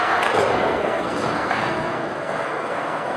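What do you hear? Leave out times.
Skateboard wheels rolling on a concrete floor.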